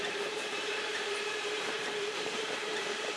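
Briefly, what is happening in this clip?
Loaded covered hopper cars of a long freight train rolling past at track speed: steady steel-wheel-on-rail noise with a continuous tone running through it.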